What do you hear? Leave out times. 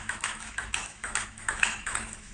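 Table tennis rally.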